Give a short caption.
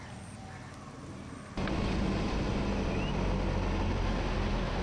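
Steady engine and travel noise of a moving vehicle, in three stretches joined by abrupt cuts.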